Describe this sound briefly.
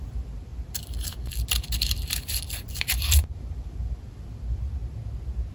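Metal tweezers making light scattered clicks.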